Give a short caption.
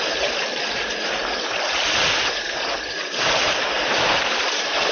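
Water splashing and gushing as elephants drink at a waterhole, sucking water up their trunks and spraying it into their mouths, in irregular surges. A thin steady high whine runs underneath.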